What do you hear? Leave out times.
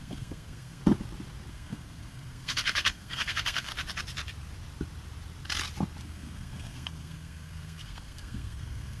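Small knife scraping and peeling the papery skin of an onion in short bursts of rapid scratching.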